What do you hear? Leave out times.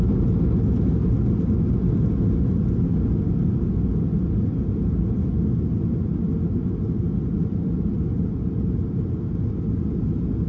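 Inside the cabin of a Boeing 737-800 with CFM56-7B engines: a steady engine hum with a held tone on final approach.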